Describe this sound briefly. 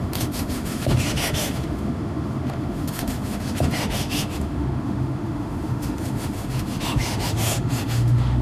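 Large chef's knife slicing through a seared steak on a wooden cutting board.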